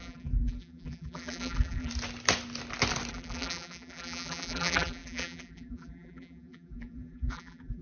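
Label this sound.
plastic bag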